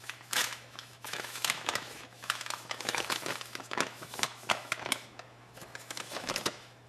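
Stiff butcher paper crinkling and rustling in irregular crackles as a wrapped steak is unwrapped by hand.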